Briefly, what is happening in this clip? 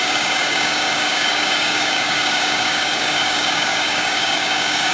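CNC wood router's spindle running at speed and cutting a wooden board, a steady whine over cutting noise. It grows briefly louder.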